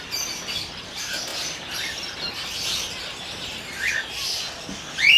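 A flock of cockatiels chirping, with two louder arched calls that rise and fall near the end.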